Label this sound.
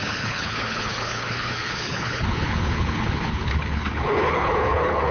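vehicle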